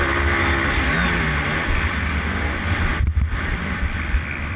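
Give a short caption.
Honda motocross bike engine revving up and dropping off again and again as the rider accelerates, shifts and backs off for corners and jumps, with wind noise over the on-bike microphone. A few sharp knocks stand out.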